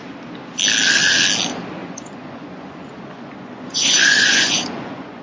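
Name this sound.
fishing reel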